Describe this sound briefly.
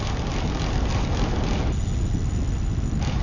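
Wind rushing over a camera's microphone as a road bicycle rolls fast along the street, with a heavy low rumble under a steady hiss.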